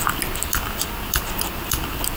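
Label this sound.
clicks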